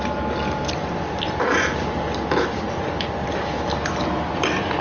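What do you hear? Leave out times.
Close-miked eating sounds: Maggi noodles being slurped and food chewed.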